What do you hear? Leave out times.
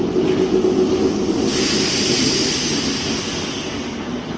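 A Nagoya Municipal Subway N3000-series car standing at the platform, its onboard equipment humming steadily.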